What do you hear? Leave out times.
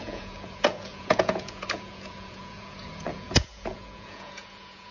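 Clicks and knocks from handling a Chinese copy of a Husqvarna 372 XP chainsaw with its engine off. Its housing and bar rattle and bump on a tile floor in a few short knocks.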